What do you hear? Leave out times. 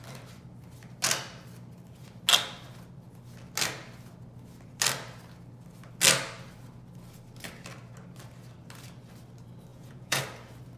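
Tarot deck being shuffled by hand.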